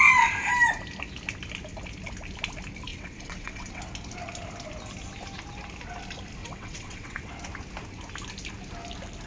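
A rooster crows once, loud and about a second and a half long, right at the start. After it comes steady rain with dripping, and a few faint short calls.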